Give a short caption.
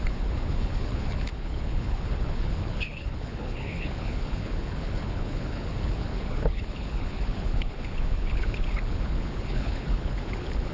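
Shallow river water running and sloshing around a wader's legs.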